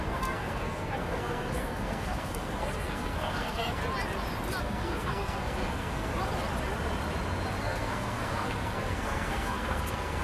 Arc de Triomphe, Paris
Traffic, car horns, people
Paris, France, 24 July 2010